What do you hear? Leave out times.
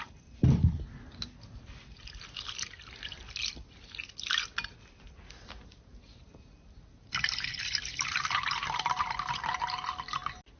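Soaked split pigeon peas (toor dal) and water being handled in a steel pressure cooker: bursts of splashing and dripping water, with short clinks and scrapes of a spoon, start and stop with quiet gaps between them.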